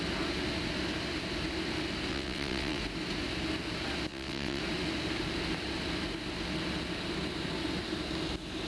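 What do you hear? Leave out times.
Jet airliner cabin noise while taxiing: the engines and the rolling airframe make a steady, loud rumble with a low hum, heard from inside the cabin.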